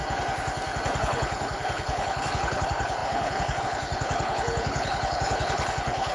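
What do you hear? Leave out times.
An engine idling steadily: a constant hum over a fast, even low pulse that does not change.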